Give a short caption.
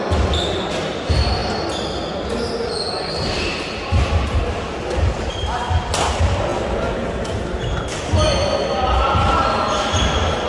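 Badminton doubles rally on a sports-hall court: sharp racket hits on the shuttlecock.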